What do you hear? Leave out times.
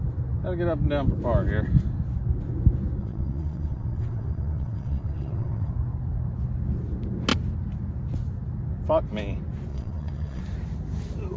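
Wind rumbling on the microphone.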